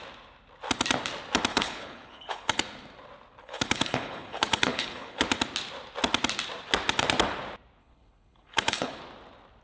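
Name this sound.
paintball marker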